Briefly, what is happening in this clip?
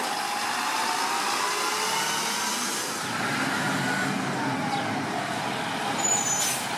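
Automated side-loader garbage truck at work: its engine runs and its hydraulics whine, rising and falling as the arm grabs, lifts and dumps wheeled carts, with scattered sharp knocks of the carts and the arm.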